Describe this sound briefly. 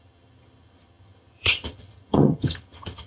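Wire cutters snipping through the taped wire stems of a paper-flower cluster.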